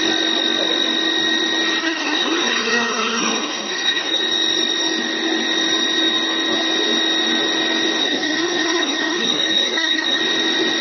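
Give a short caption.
A 4-axis CNC wood lathe running and cutting a spinning wooden blank into a turned post. Its motors give a steady hum with a constant high whine, mixed with the hiss of the cutters shaving wood.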